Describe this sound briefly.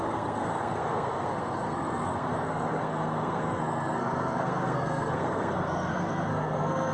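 Distant whine of a foamboard RC jet's BlueWonder 1300Kv brushless electric motor turning a GWS 8060 propeller, its pitch rising and falling, over a steady rushing noise.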